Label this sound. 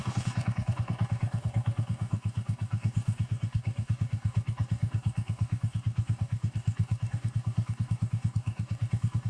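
motorcycle engine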